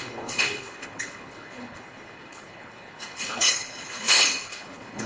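Spoons and serving utensils clinking and scraping against plates and bowls as food is served, a scatter of sharp clinks with the loudest clatter about three and a half to four and a half seconds in.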